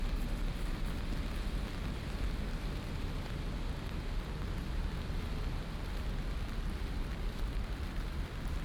Ln., Sec., Xinyi Rd., Da’an Dist., Taipei City - Walking in the rain
Walking in the rain, Raindrop sound, Thunder